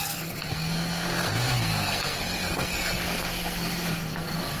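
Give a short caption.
Light metal clicks and knocks as an aluminium engine side cover is handled and seated onto a Bajaj CT100 motorcycle crankcase.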